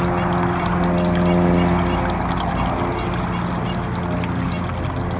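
Small electric tabletop fountain, water trickling and splashing steadily from its spout into the basins, over a steady low hum.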